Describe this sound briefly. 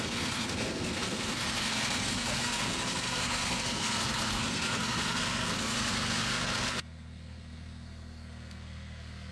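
Single-axle walking mower's small engine running under load as it mows grass.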